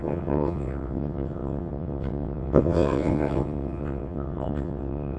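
A person chewing a mouthful of Oreos soaked in milk, with a metal spoon knocking and scraping now and then in a ceramic bowl. A short sharp knock comes about three seconds in.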